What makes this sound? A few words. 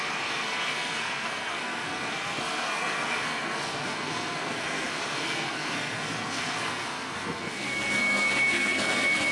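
jet engine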